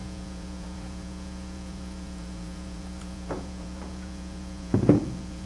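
Steady mains hum, with a light knock about three seconds in and a louder, quick cluster of knocks about four and a half seconds in. The knocks come from the mill's metal table and saddle assembly being handled and set on the wooden bench.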